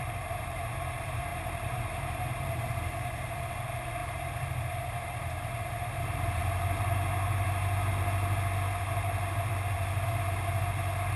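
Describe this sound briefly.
Cessna 172's piston engine and propeller droning steadily, heard inside the cockpit on final approach.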